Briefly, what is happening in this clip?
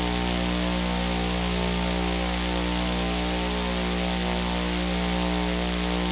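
Low, steady electrical mains hum with many overtones and a faint high whine, unchanging throughout.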